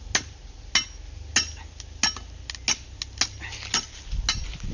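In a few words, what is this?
machete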